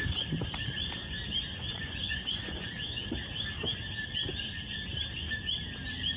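Evening chorus of calling insects: a shrill, steady pulsing that repeats a few times a second. A few faint scuffs of footsteps in grass sound now and then.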